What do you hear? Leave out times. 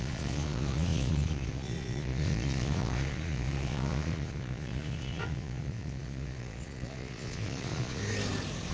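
Road traffic going by, a steady low rumble.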